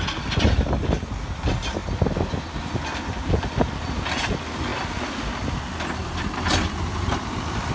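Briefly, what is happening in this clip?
A lorry hauling a wheel loader on a lowboy trailer passes with a run of rapid clicks; after a brief dropout, the diesel engines of a JCB 3CX backhoe loader and a Cat excavator run steadily, with scattered knocks and clanks.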